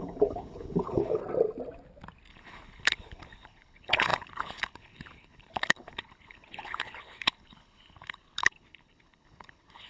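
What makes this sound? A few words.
water splashing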